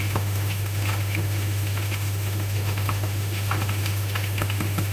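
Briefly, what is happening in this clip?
Sliced onions sizzling in oil in a clay tajine: a steady frying hiss with scattered small crackles, over a low steady hum.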